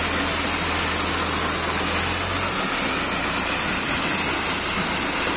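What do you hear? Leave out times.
Mobile trommel screen running: a steady rushing rattle of dark granular material tumbling in the rotating drum and pouring off the conveyor belts, over a low machine drone that shifts up and down in pitch a few times.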